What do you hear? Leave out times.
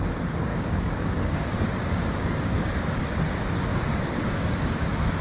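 Steady rush of water in heavy rain.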